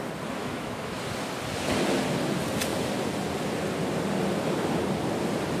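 Sea surf washing on a beach, a steady rushing noise that swells about one and a half seconds in. A single sharp click about two and a half seconds in.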